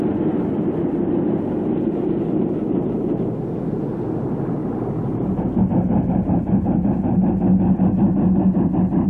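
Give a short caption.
Diesel locomotive engine running.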